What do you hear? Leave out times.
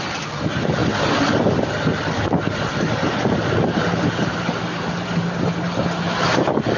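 A bus's engine running as it drives along the road, with wind rushing over a phone microphone held out of the window.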